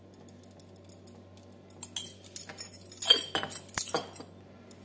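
A steady low hum, then, about two seconds in, a run of sharp clinks and rustles as kitchen utensils and spice containers are handled at the counter beside a steel mixing bowl.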